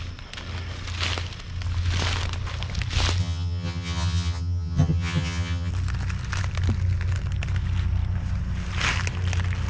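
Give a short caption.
Footsteps pushing through dense forest undergrowth and leaf litter.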